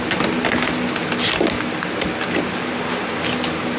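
A DJI Phantom drone being lifted out of its carrying case and set on a table: a handful of scattered clicks and knocks of plastic being handled, over a steady low hum.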